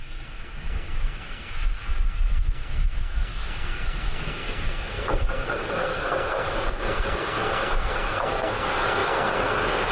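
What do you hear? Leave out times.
Heritage steam train running on the line.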